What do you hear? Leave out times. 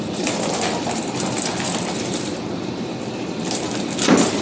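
Ragdoll kittens playing: light scrabbling, taps and clicks from their paws, claws and toys on a rug and wooden floor.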